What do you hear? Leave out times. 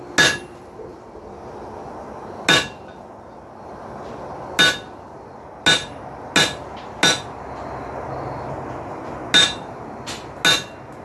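Hand hammer striking hot steel laid over a hot cut in the anvil, cutting the bar off; each blow rings out sharply.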